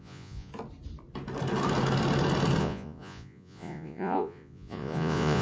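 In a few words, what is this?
sewing machine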